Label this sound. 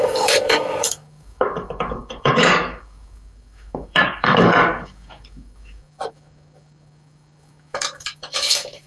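drill press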